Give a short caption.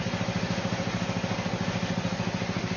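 Motor-driven grain mill running steadily: a constant mechanical hum and drone that holds at the same level throughout.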